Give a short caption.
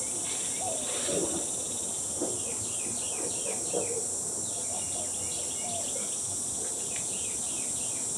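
A steady, high-pitched chorus of insects.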